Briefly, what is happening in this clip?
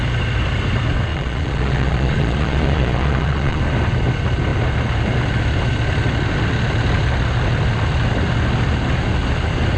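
BMW R1200GS Adventure's boxer-twin engine running steadily while the bike rides along, mixed with a heavy low rumble of wind and road noise on the camera microphone.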